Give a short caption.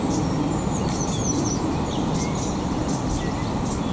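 Outdoor ambience: small birds chirping.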